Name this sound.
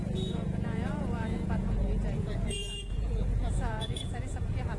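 street crowd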